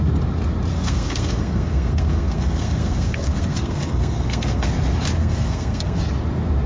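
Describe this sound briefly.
Steady rumble of a car's engine and tyres heard from inside the moving cabin, with a few faint clicks scattered through it.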